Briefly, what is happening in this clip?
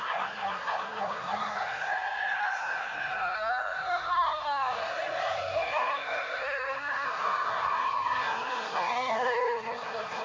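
Several fire-truck sirens sounding together as a column of fire engines passes, overlapping each other. Wails rise and fall, some switch to a fast yelp, and one long tone falls slowly throughout.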